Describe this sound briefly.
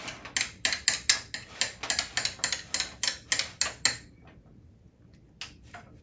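Metal spoon tapping and scraping against a ceramic ramekin while shaping thick genfo porridge.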